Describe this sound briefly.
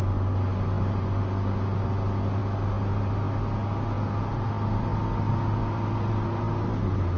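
Car interior noise while driving: a steady low engine and road drone heard from inside the cabin.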